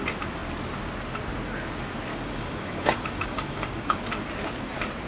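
Strong wind buffeting the microphone as a steady low rush, broken by irregular sharp clicks and taps, the loudest about two and a half seconds in and again near the end.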